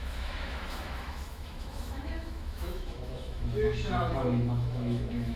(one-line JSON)
{"title": "Kronshagen, Eckernfoerder Strasse, Snack-bar - Snack-bar, Saturday evening", "date": "2017-07-08 20:30:00", "description": "Snack-bar on a Saturday evening, people coming and going, ordering, cooking, paying, people talking, some traffic from outside.\nBinaural recording, Soundman OKM II Klassik microphone with A3-XLR adapter, Zoom F4 recorder.", "latitude": "54.34", "longitude": "10.10", "altitude": "18", "timezone": "Europe/Berlin"}